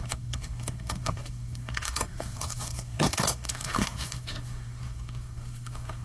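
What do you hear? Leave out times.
Card-making tools being handled on a desk: light clicks and taps from the ink pad, stamping platform and paper.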